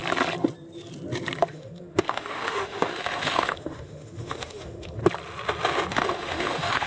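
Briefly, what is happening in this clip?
Wet sand-cement lumps crumbled and squeezed by hand: gritty crunching, with sand and small pieces falling and splashing into shallow water in a plastic tub. It comes in bursts with short pauses.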